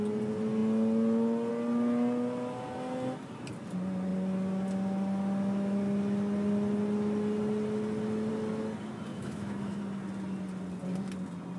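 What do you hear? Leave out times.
Mazda RX-8's twin-rotor Renesis rotary engine at full track pace, heard from inside the cabin.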